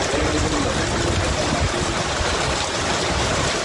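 Heavy rain falling steadily, a continuous rush of water on concrete and metal canopies.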